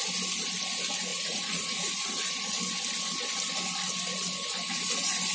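Grated carrots in milk simmering in a kadhai, bubbling and hissing steadily as the halwa cooks down and its moisture dries off. A faint steady hum runs underneath.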